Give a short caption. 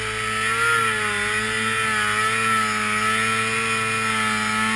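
Snowmobile engine held at high revs under load in deep powder, the pitch wavering with the throttle.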